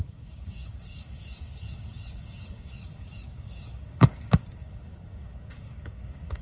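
Two sharp slaps of hands striking a volleyball, about a third of a second apart, over a low steady rumble. Before them, faint high chirps repeat about four times a second for roughly three seconds.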